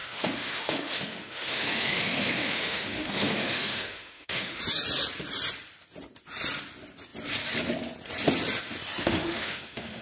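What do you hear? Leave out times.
A toy remote-control car's small electric motor and plastic gears whirring and buzzing, stopping and starting several times, with clicks and clatter on a hardwood floor.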